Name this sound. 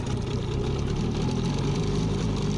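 outboard motor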